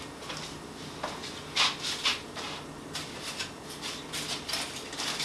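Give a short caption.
Kitchen handling sounds: scattered light clinks and taps of utensils and dishes.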